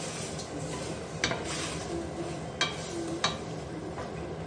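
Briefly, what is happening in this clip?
A pot of mushrooms and chicken cooking on the stove, stirred with a spoon.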